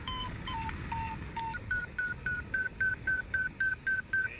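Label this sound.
variometer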